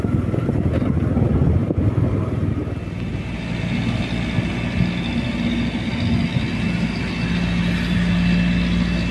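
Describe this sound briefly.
An engine idling steadily, a low, even hum with a faint high whine over it.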